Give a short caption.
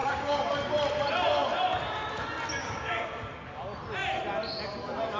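Basketball game in a gym: a basketball bouncing on the hardwood floor amid players' and spectators' voices.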